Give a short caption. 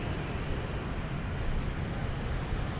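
City street ambience: a continuous wash of road traffic with vehicles passing.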